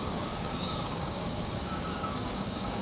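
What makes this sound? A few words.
insect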